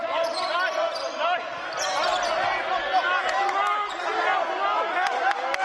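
Basketball bouncing and sneakers squeaking on a hardwood gym floor during a drill: a constant overlapping chatter of short, shrill squeaks with sharp ball thumps among them, in a large echoing gym.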